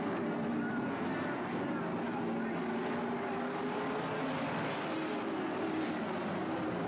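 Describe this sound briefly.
A pack of late model stock cars' V8 engines running at race speed, loud and continuous. Many engine notes overlap, their pitch sweeping up and down again and again as the cars lift for the turns and power off them.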